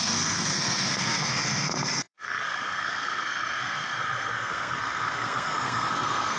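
ATR 72-600 turboprop flying low on approach, a steady engine drone with a high whine, cut off abruptly about two seconds in. After a brief gap comes the fainter, slowly growing sound of an Airbus A320's jet engines approaching from a distance.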